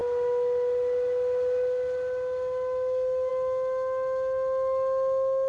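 A sine-wave test tone from a loudspeaker driving a propane flame table: one loud, steady tone that glides very slowly upward in pitch. It is part of a sweep from about 110 to 900 Hz, run to find the table's resonant modes.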